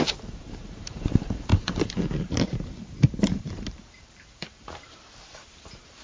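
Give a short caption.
Handling noise of household items being moved and set down: rustling and scraping with irregular knocks.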